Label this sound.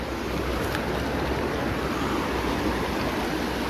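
river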